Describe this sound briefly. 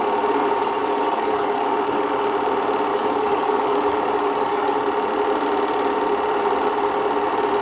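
8mm film projector running with a steady mechanical whirr and fast, even clatter of the film advancing.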